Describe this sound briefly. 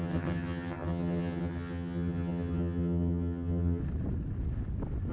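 Rushing wind buffeting the camera microphone as a skier runs fast down a groomed slope, with the skis hissing over the packed snow underneath.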